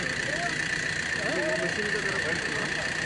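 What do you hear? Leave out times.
Jeep-mounted mobile water filtration unit running steadily, a constant machine hum with a high-pitched whine, under the murmur of many voices.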